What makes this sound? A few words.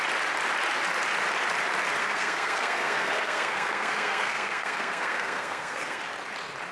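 audience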